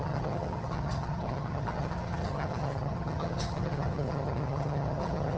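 Strong storm wind rumbling on the microphone, with scattered sharp ticks of hailstones striking.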